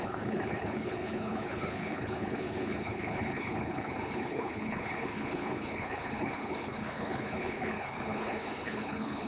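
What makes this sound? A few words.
boring machine motor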